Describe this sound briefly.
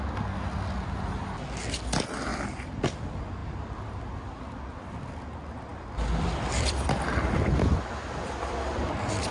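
Aggressive inline skate wheels rolling over concrete.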